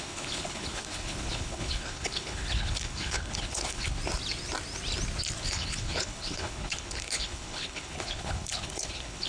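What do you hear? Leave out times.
A person chewing and crunching big mouthfuls of shrimp laab with fresh leafy vegetables, close to the microphone.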